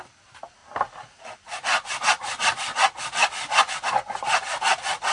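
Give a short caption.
Hand saw cutting wood with quick, even back-and-forth strokes, in several bouts separated by short pauses.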